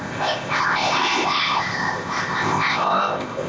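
A class of young schoolchildren's voices, several children speaking at once in a classroom.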